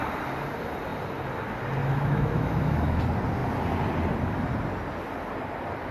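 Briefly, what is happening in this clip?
City street traffic: a steady wash of passing vehicles.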